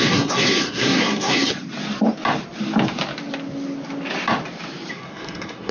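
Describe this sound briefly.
Paint roller rolling primer onto a panel in repeated strokes: a steady rubbing with brief pauses.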